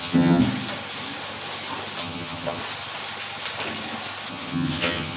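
Steady sizzle of food frying in a pan. A brief louder hum-like sound comes just under half a second in, and a sharp knock about four and a half seconds in.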